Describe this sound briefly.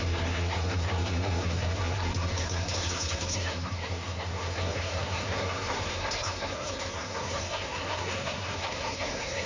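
Steady, pulsing low engine rumble of a train moving slowly through an automatic coach-washing plant.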